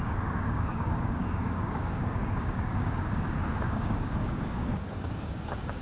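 Steady outdoor street background: a hum of road traffic, growing a little quieter about four and a half seconds in.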